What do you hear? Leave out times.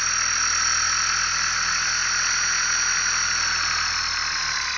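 An RC collective-pitch helicopter's motor and belt drive whining steadily, heard through an onboard keychain camera.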